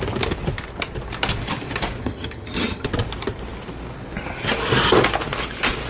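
Packaging being handled: a cardboard shipping box and a paper-wrapped package rustling, with scattered light clicks and taps that get busier about four and a half seconds in.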